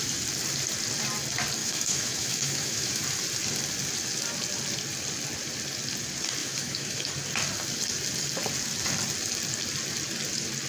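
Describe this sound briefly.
Sliced onions sizzling as they fry in a nonstick wok, with the occasional scrape and tap of a plastic spatula stirring them.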